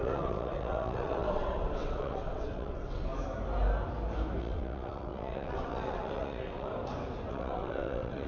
Goethe Institut students in Mitte
students in the courtyard of the Goethe Institut
Berlin, Germany